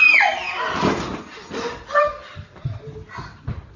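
Girls' high-pitched squeals and shrieks, loudest in the first second, trailing off into shorter, quieter yelps with a few low thumps.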